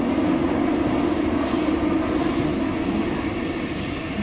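Busan Transportation Corporation 2000-series subway train running at speed through a tunnel, heard from inside the car: a steady loud rumble of wheels on rail that eases slightly near the end.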